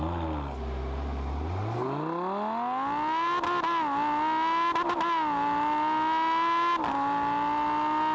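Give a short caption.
Lamborghini Huracán's V10 engine heard from inside the cabin under hard acceleration: the engine note climbs steeply, dropping sharply at each quick upshift, settles to a steadier lower note for a while.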